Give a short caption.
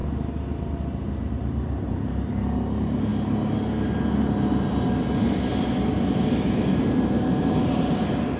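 Twin rear-mounted turbofan engines of a business jet at taxi power: a steady jet whine over a low hum, swelling and easing a little as the jet taxis and turns.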